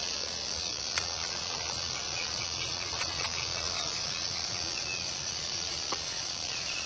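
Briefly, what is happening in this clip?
Evening outdoor ambience: a steady insect hiss over a low steady hum.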